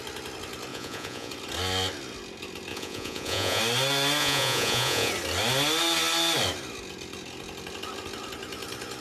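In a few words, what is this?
chainsaw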